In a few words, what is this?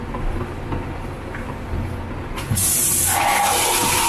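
water tap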